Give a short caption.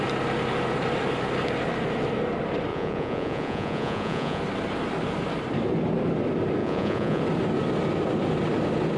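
Steady hum of an idling semi truck's engine, with wind noise on the microphone.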